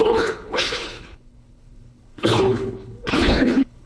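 A girl's stifled laughter breaking out through pursed lips in four sputtering bursts.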